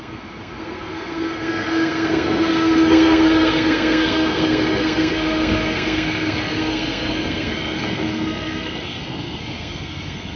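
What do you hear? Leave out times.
Randen streetcar Mobo 106 running past on street track.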